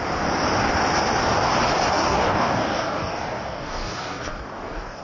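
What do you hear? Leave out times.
Cars passing on a snow-covered road.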